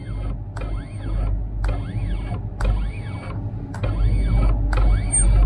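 Stepper motor of a 3018 Pro desktop CNC router driving the Z axis down in short jog moves, about one a second. Each move is a brief whine that rises and falls in pitch as the motor speeds up and slows down, over a low steady hum.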